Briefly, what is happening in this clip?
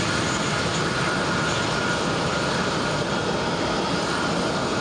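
Twin jet engines of an Airbus A319 at taxi power: a steady jet roar with a high whine running through it.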